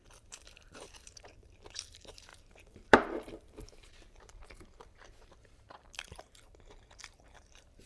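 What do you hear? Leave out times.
Close-up mouth sounds of someone eating braised adobo pork and chicken off the bone with her hands: wet chewing, biting and crunching.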